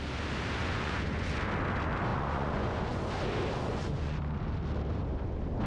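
Loud wind rush buffeting the helmet microphone in the airflow outside a small high-wing propeller plane, over the steady low drone of the plane's engine and propeller.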